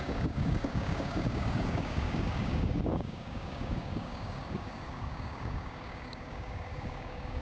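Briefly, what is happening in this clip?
Touring coaches driving off.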